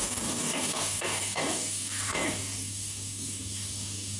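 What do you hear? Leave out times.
Hot oil sizzling in a frying pan as garlic and chopped greens are stirred with a steel ladle, the ladle clinking against the metal pan.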